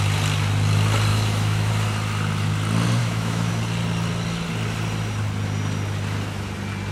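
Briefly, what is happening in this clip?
Long-tail boat (vỏ lãi) engine running fast.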